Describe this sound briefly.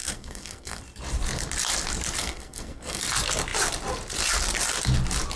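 Foil wrapper of a Panini Prizm trading-card pack being torn open and crinkled by hand. Crackling rustle throughout.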